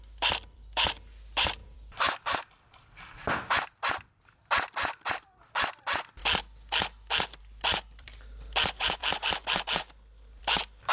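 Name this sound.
airsoft gun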